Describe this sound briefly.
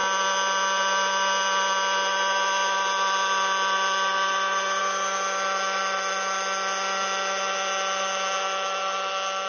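Combustion engine and rotors of a radio-controlled scale model Sikorsky HO3S-1G helicopter running at a steady pitch in flight.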